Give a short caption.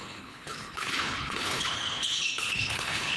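Badminton rally on a gym court: rackets crack against the shuttlecock again and again.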